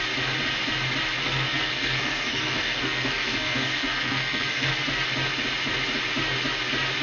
Rotating tank turret planetary electric motor
KitchenAid blender motor sound pitched down to resemble a bigger motor used for rotating bigger things. Cut to suit looping in a game.
electric, motor, tank, turret